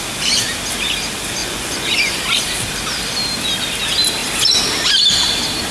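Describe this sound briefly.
Wild birds calling and chirping on and off over quiet outdoor ambience, with a few soft low thumps.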